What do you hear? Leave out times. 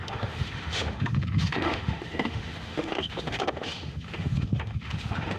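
Wet fishing net being hauled aboard an outrigger boat by hand: irregular splashes and patters of water shed by the net, with wind rumbling on the microphone.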